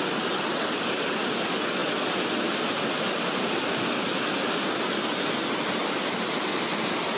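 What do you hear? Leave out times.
Mountain waterfall falling and splashing onto the rocks and pool at its foot, heard close up as a steady, loud rush of water.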